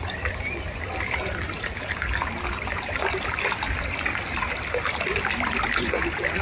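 A small stream trickling, faint, with many irregular little splashes and gurgles that get busier in the second half.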